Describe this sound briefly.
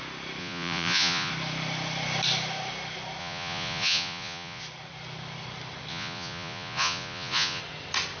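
Sharp knocks and cracks from coconut harvesting, as coconuts are cut loose and strike the ground.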